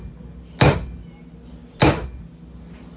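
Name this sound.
leather stamping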